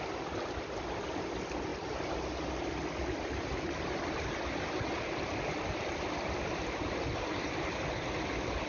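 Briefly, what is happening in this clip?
Muddy floodwater from heavy rain rushing down a concrete drainage channel in a steady wash of noise, with wind rumbling on the microphone at times.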